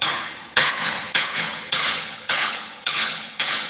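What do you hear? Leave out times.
Hammer blows on steel framing.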